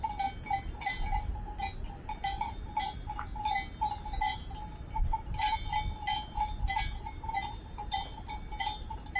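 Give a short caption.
Bells hung on grazing cows clanking irregularly and without pause, each strike ringing on the same clear pitch.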